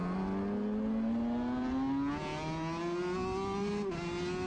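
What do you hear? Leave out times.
Suter MMX 500's V4 two-stroke racing engine heard on board at speed.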